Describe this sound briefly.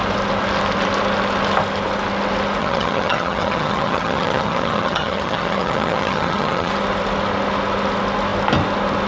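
Kitchen clatter at a stainless steel pot.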